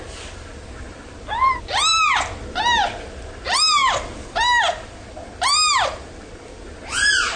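Newborn kitten crying: a series of high mews, each rising and then falling in pitch. A faint one comes just after the start, then seven louder ones from about one and a half seconds in, roughly once a second.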